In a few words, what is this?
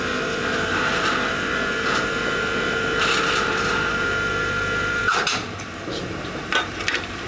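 crane hoist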